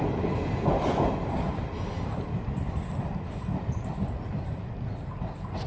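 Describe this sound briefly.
Passenger train coaches rolling past, their wheels clattering on the rails. The sound fades steadily as the tail of the train draws away.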